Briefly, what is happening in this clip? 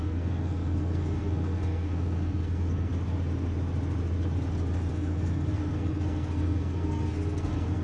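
New Holland tractor engine running at a steady working speed, a constant low drone heard from inside the cab.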